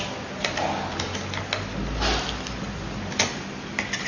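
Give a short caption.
Scattered light clicks and taps from handling a laptop RAM module at its memory slot, about six clear ones.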